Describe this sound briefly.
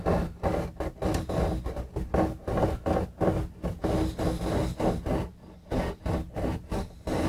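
Hands working a small glue applicator along a guitar's binding channel.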